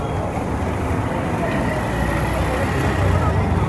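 Street traffic noise: a steady low rumble from three-wheeler auto-rickshaws and other motor traffic moving along the street, with people's voices mixed in.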